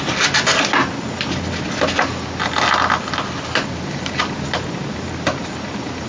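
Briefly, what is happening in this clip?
Thin vinyl stencil sheet being peeled up off a spray-painted plastic rifle stock: faint crinkling and crackling of the plastic film.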